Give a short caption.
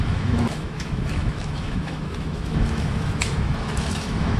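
Kitchen scissors cutting through a crusty baguette, the crust cracking in sharp crunches.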